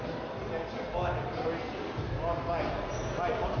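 Men talking in a gym, the words not clearly made out, ending with a shouted "Vai!"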